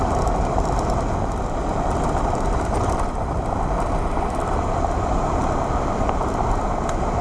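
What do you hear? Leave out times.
Motorcycle engine running steadily under way, with steady road and wind noise.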